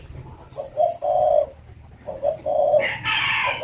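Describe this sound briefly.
Spotted doves cooing again and again, short low coos in phrases: the breeding call a male gives to urge the hen to lay. Four or five louder, higher-pitched calls from other birds break in.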